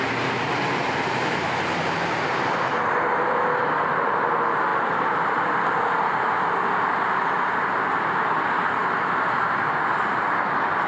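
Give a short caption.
Siemens P2000 light rail train running, heard over steady freeway traffic noise.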